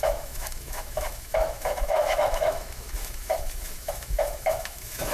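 A utensil stirring and scraping in a pan of frying vegetables, in short irregular strokes, as the half-set egg is worked into the fried rice.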